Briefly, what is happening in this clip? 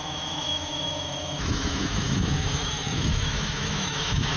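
Several large multirotor drones hovering, their propellers and motors making a steady hum with a high whine.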